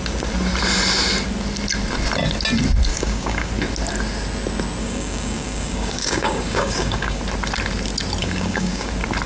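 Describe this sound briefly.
A person biting into and chewing fresh strawberries dipped in melted chocolate, with many short sharp mouth clicks.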